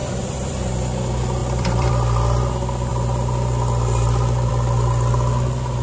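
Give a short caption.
Diesel engines of an Eicher tractor idling and a JCB backhoe loader running as it digs and loads soil.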